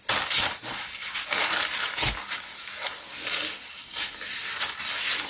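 Plastic crinkling and strap rustling as hands handle a clear plastic sensor bag and adjust an elastic abdominal belt of a sleep-study monitor. The rustling comes in irregular bursts, with two sharper, louder ones about half a second and two seconds in.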